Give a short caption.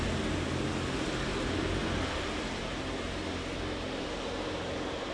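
Diesel engines of a DB class 614 multiple unit running at full power as the train accelerates away, a steady drone that fades gradually as it moves off into a tunnel.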